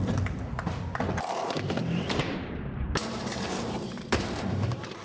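Skateboard wheels rolling on concrete, with sharp clacks and thuds as the board pops and lands, several times. The sound fades out near the end.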